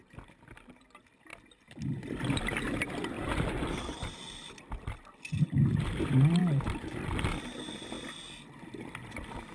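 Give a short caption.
Scuba diver breathing through a regulator underwater.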